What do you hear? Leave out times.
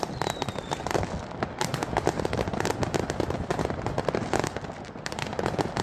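Many fireworks going off together: a dense, unbroken barrage of bangs and crackles. A few short falling whistles come through it.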